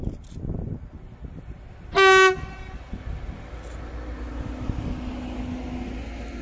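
A Lotos-liveried Bombardier TRAXX class 285 diesel locomotive, running light, gives one short horn blast about one and a half seconds in. It then passes close by with its diesel engine running and its wheels rolling on the rails.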